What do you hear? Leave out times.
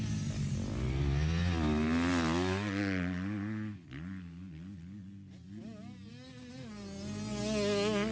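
Motocross dirt bike engines revving, the pitch rising and falling again and again as the throttle is opened and closed.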